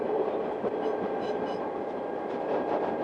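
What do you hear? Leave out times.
Akechi Railway diesel railcar heard from inside the car.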